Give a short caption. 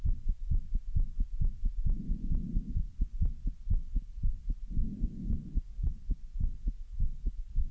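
A person's heart beating fast after strenuous exercise, picked up through a phone's microphone as a quick, even train of low thuds.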